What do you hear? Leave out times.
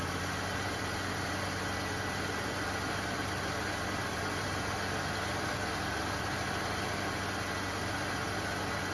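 Toyota Land Cruiser's 1FZ-FE inline-six petrol engine idling steadily.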